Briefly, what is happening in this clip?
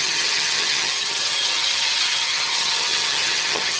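Large vertical band sawmill running continuously as its blade cuts lengthwise through timber, a steady, loud, even sawing noise.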